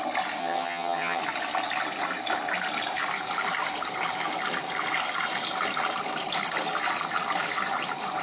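Water draining from an aquaponics grow bed through a white return pipe and pouring into the fish tank below, a steady splashing.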